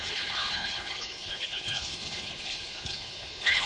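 A volleyball bounced on the hard court floor a few times as a player readies her serve, over faint arena crowd noise and voices.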